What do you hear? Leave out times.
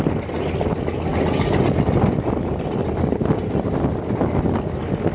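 Antonov An-2's nine-cylinder radial engine idling steadily, its propeller turning, with the aircraft standing still.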